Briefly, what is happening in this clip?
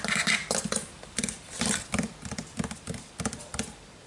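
Fingernails scratching and tapping on a plastic Downy fabric softener bottle, in runs of quick clicks.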